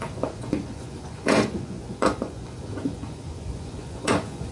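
Several short sharp metal clicks and knocks, the loudest about a second in, from hands working the rear wheel hub on a riding lawn mower's axle.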